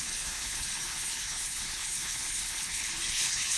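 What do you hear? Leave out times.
SkinPen microneedling pen's small electric motor running, a steady buzzing whir as it drives the needle cartridge, its pitch wavering slightly.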